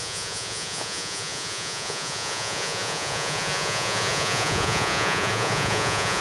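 A vehicle passing close by: a rushing noise with a low rumble swells up to a peak about four and a half seconds in, then eases off.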